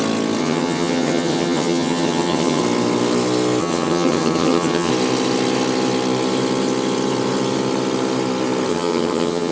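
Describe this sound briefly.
Engine of a bangka outrigger boat running under way.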